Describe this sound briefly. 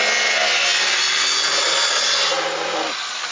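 Handheld electric circular saw running and cutting through a plywood panel, its motor note shifting under load.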